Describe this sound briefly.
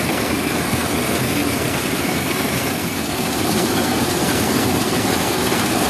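Sonalika DI 745 tractor's diesel engine running steadily under load, driving a grain thresher whose spinning drum adds a dense rattling whir.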